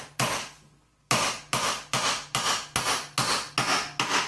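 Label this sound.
hammer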